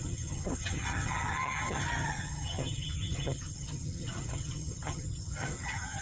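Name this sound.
rooster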